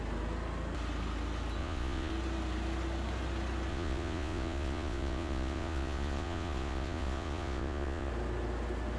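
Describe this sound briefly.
Iseki PZ73 seven-row riding rice transplanter running steadily while planting, its engine hum joined by a steady higher whine for much of the time.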